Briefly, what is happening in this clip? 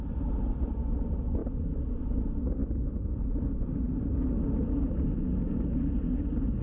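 Loud, steady wind rumble on the microphone of a camera mounted on a road bike travelling at about 25 mph, mixed with road noise.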